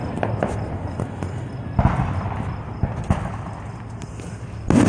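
Aerial fireworks going off at a distance: scattered sharp pops and cracks, then a sudden louder run of bangs near the end.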